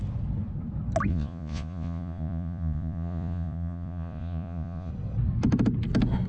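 Steady low rumble around a boat's livewell, with a quick run of sharp knocks and clatter near the end as the hinged livewell lid and fittings are handled.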